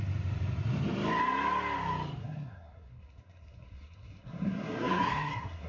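Sports car engine revving hard through a valved aftermarket exhaust, its pitch sweeping up and down, dropping away about halfway and coming back loud near the end.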